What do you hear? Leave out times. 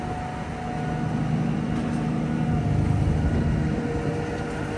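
Tajfun RCA 480 firewood processor running, a steady machine hum with sharp knocks now and then.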